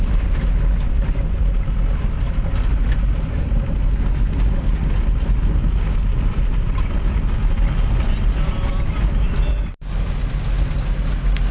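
Steady low rumble of a car's engine and tyres heard from inside the cabin while driving. It drops out for an instant a little after nine and a half seconds in, then carries on, and a voice comes in near the end.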